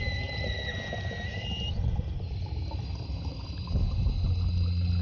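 Water from an outdoor spigot pouring and splashing into a stainless steel bottle, with steady high tones over the splashing that shift a little about one and a half seconds in. A sharp knock comes about three and a half seconds in, and a low steady hum sets in after it.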